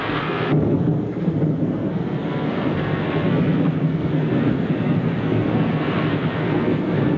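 Thunder rolling and rumbling low for several seconds, starting about half a second in, over a steady hiss of rain.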